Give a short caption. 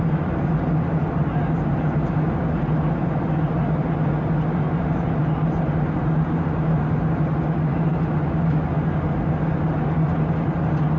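Steady cabin noise of a Boeing 737-700 in cruise flight: the constant drone of its CFM56-7B turbofan engines, a steady low hum under the rush of air along the fuselage, unchanging throughout.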